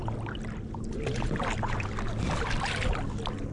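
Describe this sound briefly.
Stand-up paddleboard being paddled across a lake.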